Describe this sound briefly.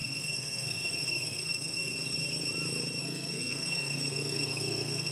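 Steady, unbroken high-pitched insect drone, with a low steady rumble underneath.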